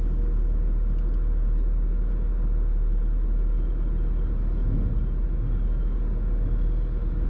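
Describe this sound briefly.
Off-road SUV's engine running with a steady low rumble as it drives up a shallow river.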